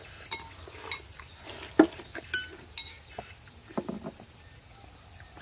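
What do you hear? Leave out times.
Eating at a table: chopsticks clicking against porcelain bowls, with slurping and chewing in short irregular bursts.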